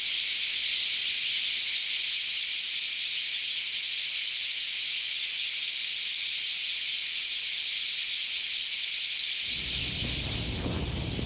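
Steady high-pitched shrill of an insect chorus, easing a little about nine and a half seconds in as lower background noise comes in.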